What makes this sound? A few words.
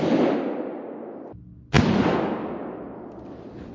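rifle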